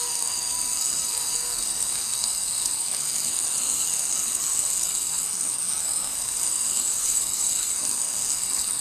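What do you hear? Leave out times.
Steady chorus of tropical forest insects, a dense high-pitched buzzing and trilling with faint repeated chirps.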